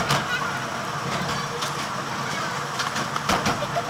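Small open-carriage tourist train on the move: a steady low drone with scattered knocks and clattering from the carriages.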